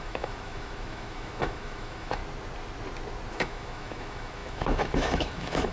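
Scissors cutting at the edge of a cardboard box, with sharp snipping clicks and handling of the box: a few spaced clicks, then several louder ones in quick succession about four and a half seconds in.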